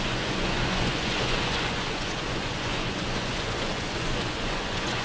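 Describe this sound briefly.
Gale-force wind buffeting the microphone in a continuous loud rush, over rough lake water and waves breaking against a breakwall.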